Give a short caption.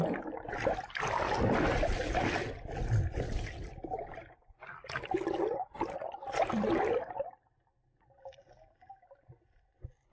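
A swimmer plunging into the sea: loud splashing and gurgling.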